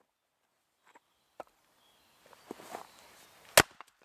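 A small axe strikes down into a log stood on a chopping stump, one loud sharp crack near the end as the wood splits, after a few light knocks of wood pieces.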